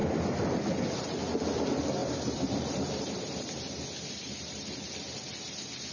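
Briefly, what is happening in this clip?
Heavy rain falling in a steady hiss.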